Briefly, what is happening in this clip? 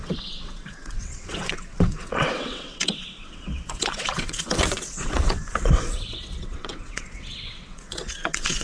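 Water splashing and sloshing at the side of a plastic kayak while a peacock bass is gripped and unhooked in the water, with scattered sharp knocks and clicks of tackle and hands against the hull.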